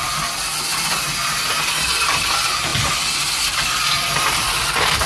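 Small battery-powered Motor Tomica toy trucks running round a plastic track: a faint, steady whirring hiss, with a few light clicks.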